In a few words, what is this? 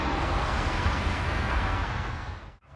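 jet aircraft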